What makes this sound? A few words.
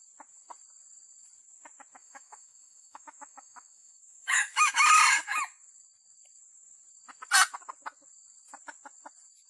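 rooster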